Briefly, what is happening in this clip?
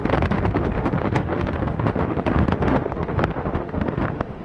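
WWII DUKW amphibious truck driving along a road on its original gasoline engine, with steady engine and road noise, frequent rattles and knocks from the vehicle, and wind buffeting the microphone.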